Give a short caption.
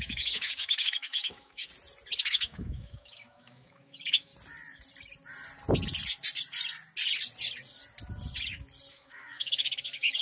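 A flock of budgerigars chirping while they feed, in dense irregular bursts of high chirps.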